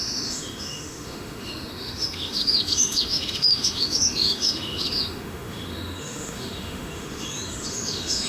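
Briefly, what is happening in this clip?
Small songbirds singing.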